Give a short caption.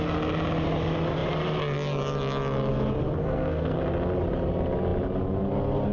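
Classic Mini race cars' BMC A-series four-cylinder engines running hard through a hairpin. The engine note rises and falls repeatedly as the cars lift off, change gear and accelerate away.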